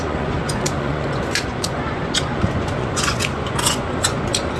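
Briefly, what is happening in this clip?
Close-up eating sounds of a person chewing and biting through crab and fried noodles.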